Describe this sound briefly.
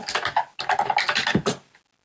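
Typing on a typewriter-style keyboard with round keycaps.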